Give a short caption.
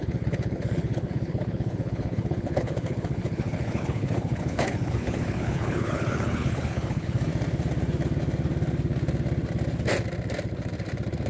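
A motorcycle engine running under way, its pitch rising and falling a little with the throttle, over a steady rush of wind and road noise. A few sharp knocks come through at intervals.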